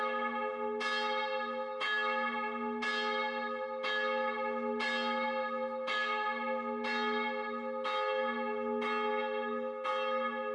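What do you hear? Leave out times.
A single bronze church bell, cast 1689 by Abraham Sievert with nominal A-flat and weighing 500 kg, swinging and ringing on its own.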